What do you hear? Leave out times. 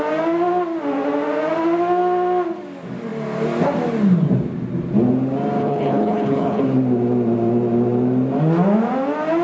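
Nissan-based Sodemo race engine running on a dynamic engine dyno.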